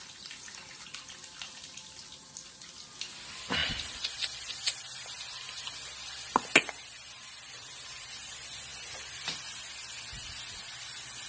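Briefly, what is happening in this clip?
A handheld shower head lying on the floor sprays water in a steady hiss for the first two-thirds. It cuts off abruptly and gives way to a quieter background with a few sharp taps.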